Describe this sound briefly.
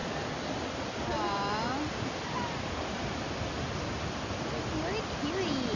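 Ocean surf breaking on a sandy beach: a continuous, even rushing wash of waves. A few brief pitched calls sound faintly over it.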